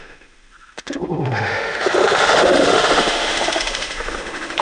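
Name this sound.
fishing reel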